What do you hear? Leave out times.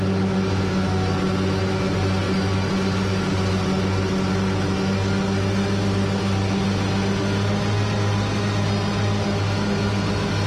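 Steady hum of running machinery: a loud, constant-pitched low drone with even overtones and no breaks.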